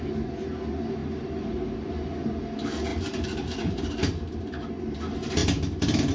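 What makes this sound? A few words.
ATV engine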